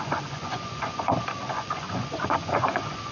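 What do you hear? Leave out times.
Water lapping against a kayak hull in small, irregular slaps and splashes, with no steady rhythm.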